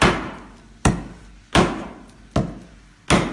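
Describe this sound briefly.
A small homemade toki kaupukapu (Māori adze) chopping into a flat wooden carving panel.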